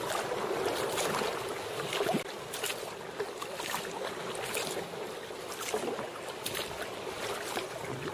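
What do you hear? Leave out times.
Sea kayak paddle strokes and small waves splashing and lapping around the kayak hull, with many short, sharp splashes.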